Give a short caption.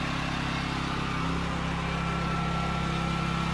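Westinghouse WGen9500DF portable generator's 420cc four-stroke OHV engine running at a steady speed on its first run, just after its first cold start.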